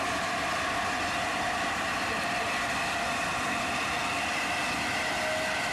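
Steam locomotive standing with steam blowing off: a loud, steady hiss with several held tones in it that does not let up.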